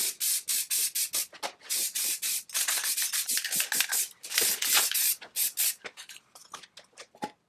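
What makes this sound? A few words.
spray can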